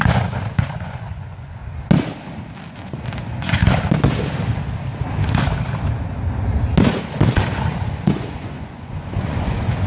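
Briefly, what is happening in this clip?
Aerial fireworks shells launching and bursting.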